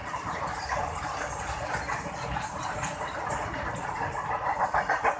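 Long freight train of open goods wagons running past at speed: a steady rumble and rush of steel wheels on rail. Near the end, as the brake van at the tail comes by, there is a fast rhythmic clatter of wheels over rail joints, about five beats a second.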